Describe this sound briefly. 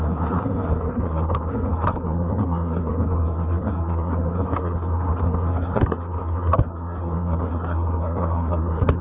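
Motorcycle engine running steadily at road speed with wind rushing past the mounted camera. The engine note shifts a few times, and a few sharp clicks break through.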